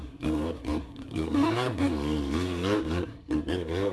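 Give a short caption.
Yamaha XJ6's 600 cc inline-four on its stock exhaust, revved again and again at low speed, the pitch rising and falling with each twist of the throttle and easing off briefly a few times.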